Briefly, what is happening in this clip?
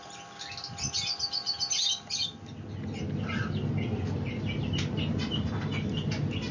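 Small cage birds chirping in quick, high bursts over a low background rumble.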